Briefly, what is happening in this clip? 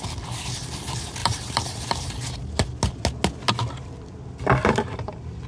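Crushed paradichlorobenzene mothball powder being shaken and tipped out of a plastic container into a glass jar: granules pattering and scraping.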